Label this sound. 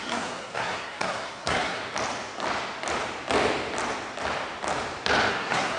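footsteps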